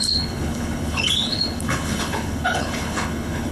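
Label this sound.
monkey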